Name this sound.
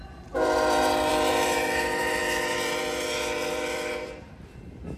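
train horn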